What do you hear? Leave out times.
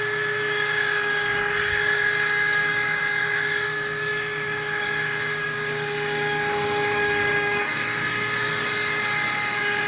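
Motor-driven engraving machine running.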